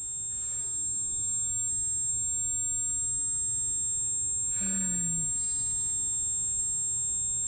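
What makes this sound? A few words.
ringing tone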